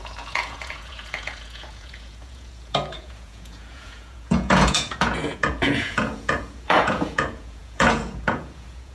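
Kitchenware being handled on a counter: a kettle and a ceramic mug set down and moved, giving a run of knocks and clinks in small clusters, the sharpest about seven seconds in.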